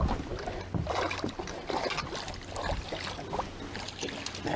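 A chain pickerel splashing as it is scooped up in a landing net at the surface, with irregular knocks and bumps against the boat.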